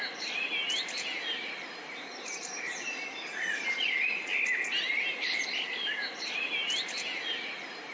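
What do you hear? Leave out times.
A dense chorus of many songbirds chirping over a faint steady hiss.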